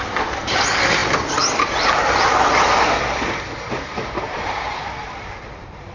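RC buggy driving over a dirt track, its tyres and chassis scrabbling and crackling over the loose dirt. It gets louder as the buggy passes close, then fades away after about five seconds.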